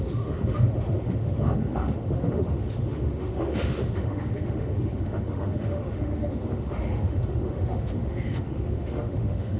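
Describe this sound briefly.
Moving passenger train heard from inside the coach: a steady low rumble of wheels on rails with scattered short clicks, and voices chattering in the background.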